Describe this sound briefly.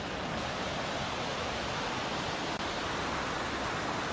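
Rushing mountain creek, a loud steady white-water rush.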